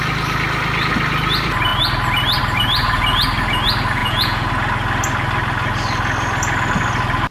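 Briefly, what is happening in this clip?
Small birds chirping in quick runs of short high notes over a steady low hum.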